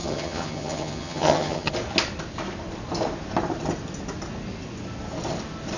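A cat batting at and rustling the branches of a Christmas tree: irregular light rustles and taps, several scattered over a few seconds, the loudest about a second in.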